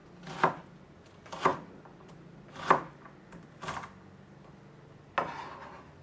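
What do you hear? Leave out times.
Kitchen knife chopping onion on a plastic cutting board.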